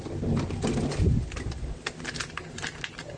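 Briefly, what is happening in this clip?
Hands handling small product packaging: scattered rustles, taps and clicks of plastic wrapping as a package is opened.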